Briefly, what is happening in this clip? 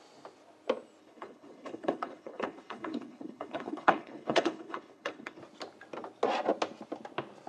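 Irregular knocks, clicks and scrapes of a plastic UPS battery backup and its power cords being handled and set into a wall-recessed network enclosure, with short quiet pauses between bursts of handling.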